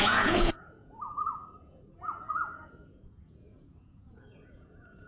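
Loud, harsh parrot screeching, including one sharp downward-sliding screech, that cuts off abruptly just under half a second in. It is followed by two short bursts of softer bird call notes about a second apart, then a faint steady background.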